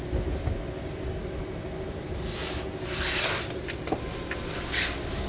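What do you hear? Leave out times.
Car rolling at low speed, heard from inside the cabin: a steady low engine and road rumble.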